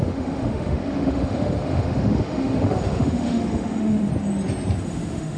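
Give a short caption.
Waste Management garbage truck's diesel engine running as the truck approaches, getting louder.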